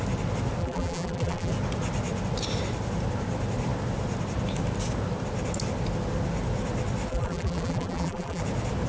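Coloured pencil scratching faintly on paper in steady shading strokes as a cold grey No. 6 pencil darkens the drawn cracks, with a few light ticks of the pencil tip.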